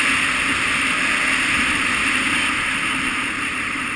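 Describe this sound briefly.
KTM 990 Adventure's V-twin engine running on the move over a dirt track, under heavy wind rush on the microphone.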